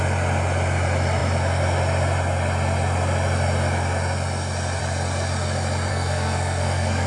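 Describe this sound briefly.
Handheld gas torch burning steadily, a constant low rumble with hiss over it.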